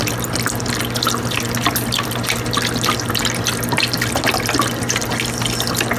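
Beef stock pouring from a carton into a Dutch oven of browned beef: a faint, steady trickle with small drips and splashes as the liquid fills around the meat.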